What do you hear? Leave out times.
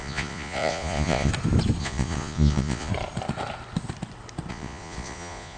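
A loose horse's hooves trotting and cantering on gravel arena footing.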